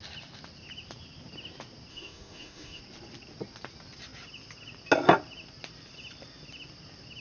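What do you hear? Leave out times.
Scattered knocks and taps from a whole goat carcass being handled and cut on a wooden chopping block.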